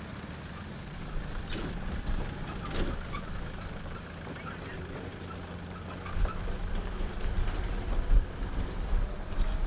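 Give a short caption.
Four-wheel drives towing boat and jet-ski trailers driving slowly past one after another on a dirt track, engines running at low revs, with a few knocks along the way.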